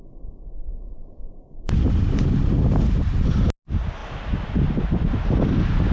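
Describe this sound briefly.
Footsteps crunching over dry twigs and stones while wind rumbles on the microphone.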